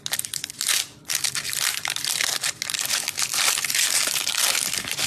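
Foil trading-card pack crinkling and crackling as it is handled and opened by hand, with several sharper snaps among the crinkles.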